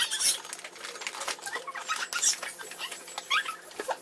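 Plastic snack bags crinkling and rustling in short, irregular crackles as they are handled.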